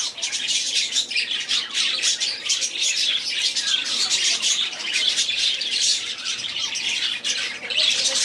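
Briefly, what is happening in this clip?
Budgerigars chattering without pause, a dense stream of short high calls.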